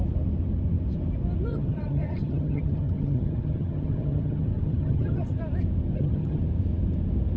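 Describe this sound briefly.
Steady low road and engine rumble inside the cabin of a moving car, with faint voices over it.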